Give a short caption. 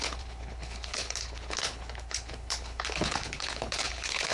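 Plastic snack bag of Goldfish Grahams crinkling and crumpling in irregular bursts as hands struggle to pull it open.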